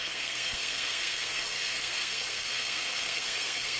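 The small electric motor of a Mould King 17007 toy crane's winch running steadily, paying out the hoist string.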